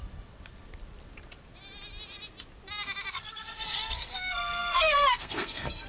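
Thirsty Mongolian domestic goats bleating, several wavering calls overlapping. The bleats start about one and a half seconds in and grow louder, the loudest call coming a little after the middle.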